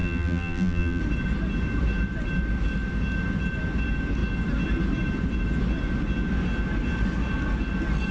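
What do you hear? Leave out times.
Double-stack container train's well cars rolling past at a grade crossing.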